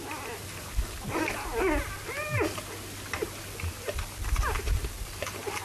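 Seven-day-old Rhodesian Ridgeback puppies squeaking and whimpering while they nurse: short high calls that rise and fall, a cluster about one to two seconds in and fainter ones later, with a few faint clicks between.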